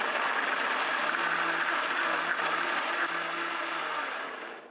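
High-powered countertop blender running steadily at speed, a first round of blending almonds, soft white bread, water and garlic, then winding down and stopping near the end as it is switched off.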